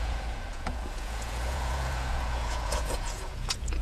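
A steady low rumble, with a few light metal clinks of a spoon against a stainless pot and bowl, about a second in and twice near the end.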